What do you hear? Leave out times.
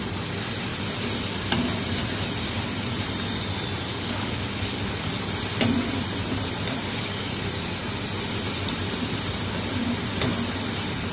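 Chunks of potato deep-frying in hot oil, a steady sizzle, turned now and then with a metal skimmer.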